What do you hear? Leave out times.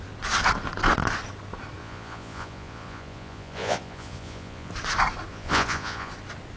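A puppy nosing and pushing a small camera on the floor.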